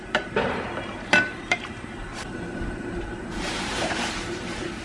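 A wooden spatula pushes braised tofu and glass noodles off a ceramic plate into a stone bowl. The plate and spatula clink against the bowl three times in the first two seconds, followed by a soft hiss of about two seconds as the food slides in.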